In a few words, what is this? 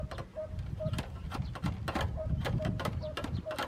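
vine handling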